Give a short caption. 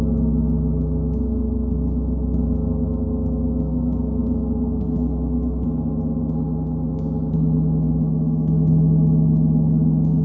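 Gong played as a continuous sound-bath wash.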